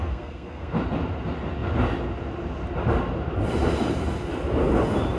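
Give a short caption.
Electric commuter train running between stations: steel wheels clicking irregularly over rail joints above a steady rumble.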